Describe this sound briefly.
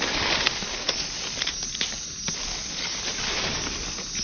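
Footsteps and rustling through forest undergrowth, with a few low thumps, over insects calling in a high steady trill.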